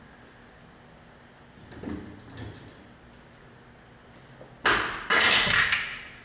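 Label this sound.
power tool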